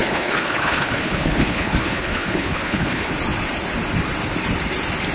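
Steady running of a belt-driven centrifugal pump and its electric motor, with water flowing through the rig.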